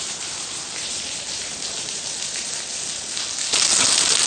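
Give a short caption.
Spring water falling off a rock ledge and splashing, with a bottle held under the stream.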